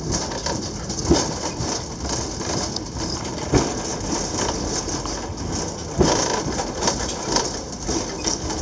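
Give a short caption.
Gelmerbahn funicular car running down its steep track: steady running noise with irregular knocks and creaks as the car shakes on the rails.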